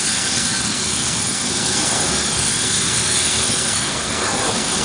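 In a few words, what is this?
helicopter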